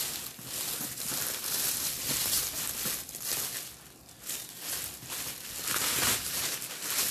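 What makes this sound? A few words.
plastic bag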